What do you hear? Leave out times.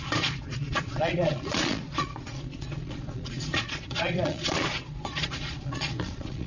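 Badminton rackets striking a shuttlecock during a doubles rally.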